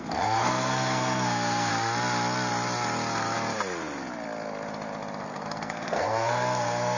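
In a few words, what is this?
chainsaw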